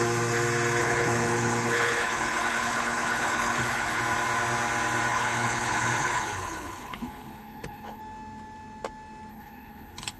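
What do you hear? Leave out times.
Keyline key-cutting machine running steadily as it cuts a new Toyota key blade.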